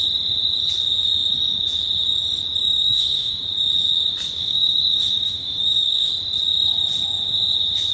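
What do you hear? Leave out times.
Steady high-pitched chorus of insects singing in the woods, one unbroken tone with faint scattered ticks over it.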